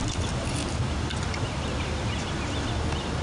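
A couple of sharp clicks as a rusty iron find is pulled off a neodymium fishing magnet, over a steady low rumble, with faint high chirps coming in from about halfway through.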